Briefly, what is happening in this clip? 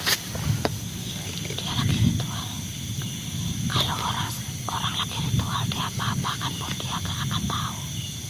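Plant stems and palm fronds being hacked with a blade.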